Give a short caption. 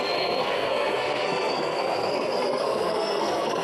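Tornado jet in flight overhead: a steady jet rushing with a thin high whine that climbs slowly in pitch.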